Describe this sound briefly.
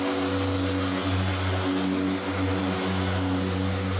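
Electric paint-polishing machine running steadily, a constant motor hum with a hiss above it.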